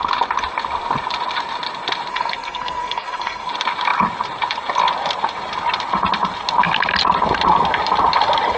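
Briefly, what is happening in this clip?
Underwater sound heard through a diving camera's housing.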